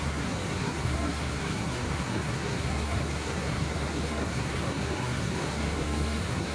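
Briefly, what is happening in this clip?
Diesel engine of a stationary passenger train idling, a steady low hum with no change in pitch.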